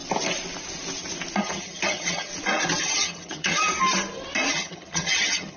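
A series of irregular clinks and knocks of a spoon and bowl against a steel pot as fried vermicelli is tipped into hot milk and stirred.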